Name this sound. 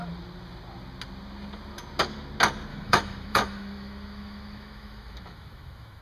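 hammer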